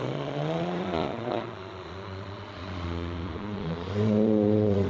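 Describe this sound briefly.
Modified cars accelerating hard away one after another, their engines revving up in rising sweeps as each car passes.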